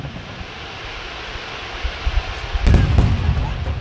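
Fireworks display: a steady rushing hiss that builds for about three seconds, then deep booms of aerial shells bursting, with the sharpest bang about four seconds in.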